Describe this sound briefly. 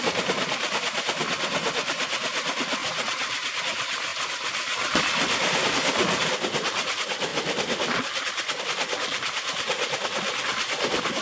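Kaman K-MAX K-1200 synchropter running on the ground: its two intermeshing rotors beat a fast, steady chop over the whine of its Honeywell T53 turboshaft engine.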